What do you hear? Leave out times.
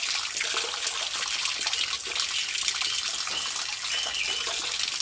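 Stream of water pouring steadily into a shallow inflatable paddling pool as it fills, splashing on the water surface.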